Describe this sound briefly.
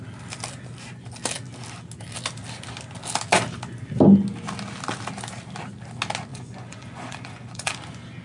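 An orange metallic bubble mailer being opened by hand.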